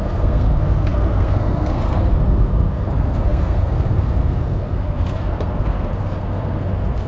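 Steady low rumble of outdoor ambience, with faint light ticks scattered through it.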